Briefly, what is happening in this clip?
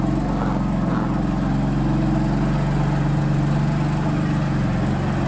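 BMW M3's twin-turbo straight-six idling with a steady low note while the car rolls slowly at walking pace.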